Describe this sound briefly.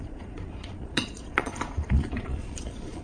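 Scattered light clicks and taps over a steady low hum.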